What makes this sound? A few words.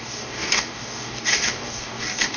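carving knife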